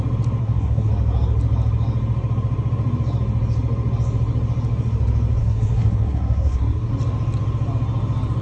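A steady low mechanical hum that runs on unchanged, with a faint steady whine above it and a few faint small clicks.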